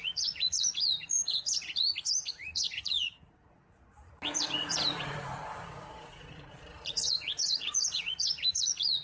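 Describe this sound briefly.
White-rumped seedeater (edel sanger) singing.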